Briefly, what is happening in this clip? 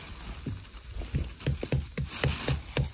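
Dry pine-needle litter rustling and crackling under a hand that is pulling chanterelle mushrooms out of it, with many small quick ticks and snaps.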